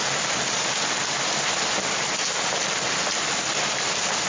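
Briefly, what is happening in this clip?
Hail and heavy rain pelting down, a dense steady hiss of stones and drops hitting leaves and hard surfaces.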